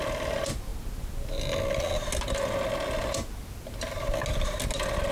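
Rotary dial of a Western Electric 500 telephone being dialed. The dial is released and spins back three times, each return a steady whir lasting one to two seconds and ending in a sharp click.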